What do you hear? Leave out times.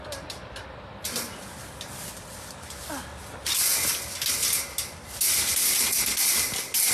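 Metal wire cage parts rattling and clanking as they are worked into place by hand.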